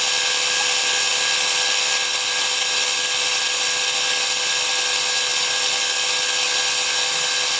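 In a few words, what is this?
spray gun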